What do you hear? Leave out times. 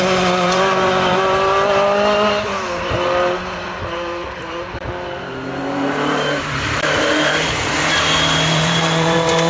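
Historic rally car engines at full throttle on a gravel stage. A Mk1 Ford Escort's engine climbs in pitch.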